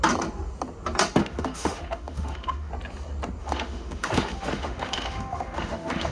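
Wooden play toys clicking and knocking as they are handled on a wooden table, including a toy popcorn machine being picked up and worked; the clicks come irregularly, several a second.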